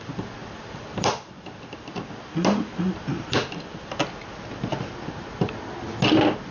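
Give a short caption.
Small screwdriver clicking and tapping against the plastic gears and metal chassis of a camcorder's tape-transport mechanism while prying a part out. The clicks come at uneven intervals, a few of them sharper and louder than the rest.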